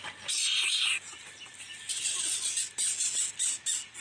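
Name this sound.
coucal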